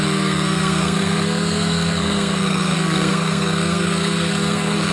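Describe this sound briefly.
Quadcopter's four brushless motors (Exceed RC Rocket 2215 920kv) spinning APC 10x3.8 propellers, picked up by the GoPro mounted on the craft. A steady buzzing hum with a high whine, wavering slightly in pitch as the throttle changes.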